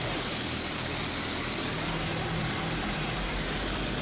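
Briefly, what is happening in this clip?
MacNeil tunnel car wash working on the vehicle, heard from inside the cabin: a steady rush of water and wash equipment against the car over a low hum.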